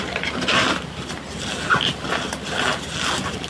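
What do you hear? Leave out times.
Hands crushing and crumbling blocks of re-formed gym chalk and loose chalk powder.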